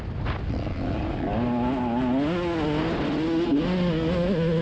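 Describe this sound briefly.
KTM 150 SX two-stroke motocross bike engine revving hard, its pitch repeatedly rising and falling as the throttle is worked.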